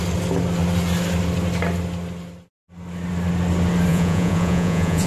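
A steady low mechanical hum over a soft even hiss, fading out to silence for a moment about halfway through and fading back in.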